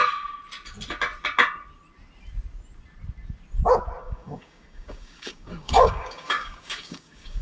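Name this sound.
dog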